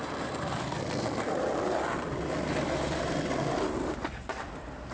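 Skateboard wheels rolling over rough, gritty ground, a continuous grinding rumble, with a few knocks from the board about four and a half seconds in.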